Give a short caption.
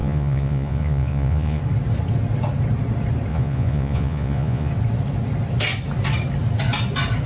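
Wooden spatula stirring and scraping grated coconut filling around a pan.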